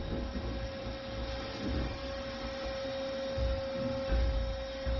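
Wet/dry shop vacuum running steadily with a high, even whine while its hose cleans the boat floor, with low rumbling that comes and goes as the hose is worked.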